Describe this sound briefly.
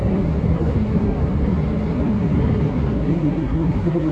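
Scania L94UB single-deck bus under way, heard from inside the passenger saloon: the rear-mounted five-cylinder diesel and driveline give a steady low drone over road noise, with whining tones that rise in pitch several times as the bus gathers speed.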